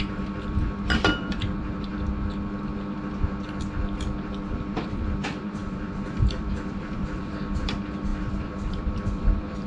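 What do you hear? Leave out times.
A metal spoon and fork clinking irregularly against a soup bowl during eating.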